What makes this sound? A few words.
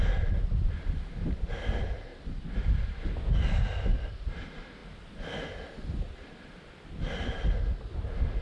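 breathing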